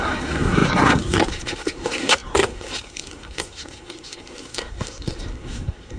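Skateboard wheels rolling on concrete, with several sharp clacks of the board hitting the ground, the loudest about one and a half and two and a half seconds in.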